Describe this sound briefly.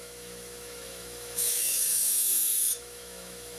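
Bench grinder with a Scotch-Brite wheel running with a steady hum.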